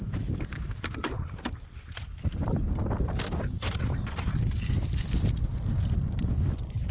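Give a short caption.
Loose gravel crunching and clattering under feet and hands in many short irregular bursts, over a heavy low rumble of wind on the microphone.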